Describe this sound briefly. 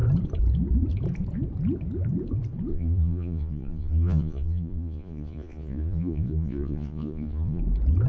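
Underwater water sounds.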